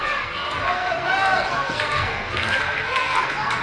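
Live indoor floorball game sound: faint distant shouts from players and crowd, with occasional light clicks of sticks on the plastic ball.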